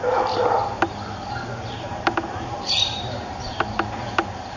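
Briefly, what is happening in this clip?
Small birds chirping now and then over a faint steady hum.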